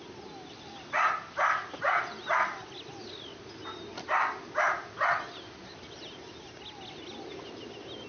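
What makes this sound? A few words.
animal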